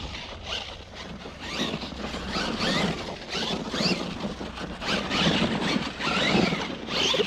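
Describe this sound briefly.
Losi LMT Gravedigger RC monster truck's electric motor and all-metal-gear driveline whining, rising and falling in pitch again and again as the truck speeds up and slows.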